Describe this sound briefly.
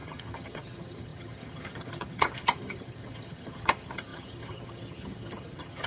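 Scattered light metallic clicks and taps of a small wrench and a ring terminal being worked onto the solenoid coil's positive post in a golf cart's wiring bay, over a faint steady hum.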